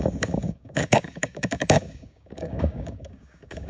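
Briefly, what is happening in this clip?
Close handling noise: irregular knocks, clicks and scrapes in loud clusters as a plastic Stormtrooper helmet and the camera are moved and set down on a table.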